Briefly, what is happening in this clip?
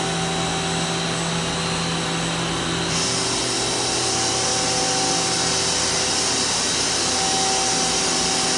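Steady machine hum with a constant low drone, from a powered-up Mazak CNC turning center standing idle.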